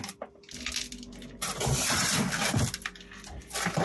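Clattering and scraping of stored objects being shifted and lifted by hand while rummaging through clutter, in two longer bouts with sharp knocks in between.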